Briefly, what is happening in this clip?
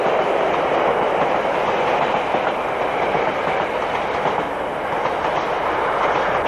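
Coal train passing.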